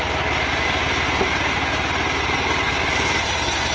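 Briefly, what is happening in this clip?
Vertical band sawmill running steadily, its blade sawing through trembesi (rain tree) wood, with a constant mechanical hum.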